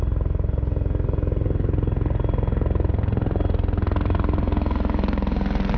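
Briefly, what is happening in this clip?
Helicopter flying in.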